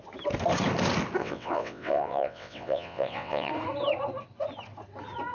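Chickens clucking, with many short falling chirps all through and a longer call near the end. A short burst of rustling noise, the loudest sound here, comes about half a second in.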